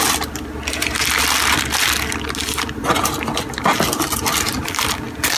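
Small clear plastic zip-lock bags of beads crinkling as they are handled and shuffled about, with irregular sharp crackles.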